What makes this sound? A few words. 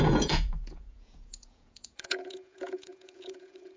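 metal fixture plate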